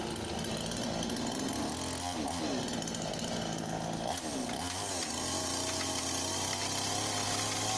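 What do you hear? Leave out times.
Gilardoni GDCS58, a 58 cc two-stroke chainsaw, cutting thin pallet wood.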